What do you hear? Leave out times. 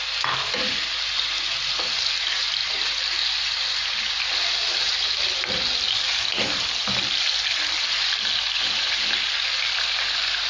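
Minced meat sizzling steadily as it fries in oil in a frying pan. Now and then a wooden spatula scrapes the pan as it breaks up and stirs the meat.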